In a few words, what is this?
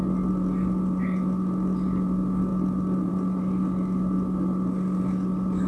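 hum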